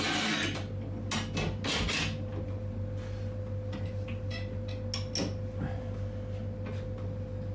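Steel hooks and a metal gambrel clanking and scraping as a lamb carcass is hung on a hanging scale's hook. The loudest is a scrape about half a second in, followed by a few sharp metal clinks, then fainter clicks later. A steady hum runs underneath.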